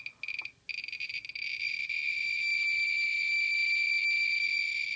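Geiger counter's beeper chirping for each detected count through its pancake probe, the high chirps fast and irregular, then running together into one continuous high beep about a second in as the count rate climbs over a radioactive lantern mantle. Near the end it breaks back into separate chirps.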